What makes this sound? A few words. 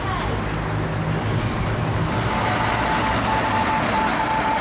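car engine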